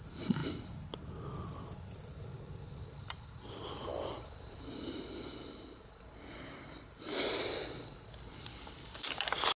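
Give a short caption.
A metal trowel digging in grassy soil: rustling and scraping, with sharp clicks as the blade strikes stones.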